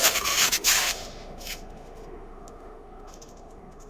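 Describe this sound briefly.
Phone being handled and repositioned.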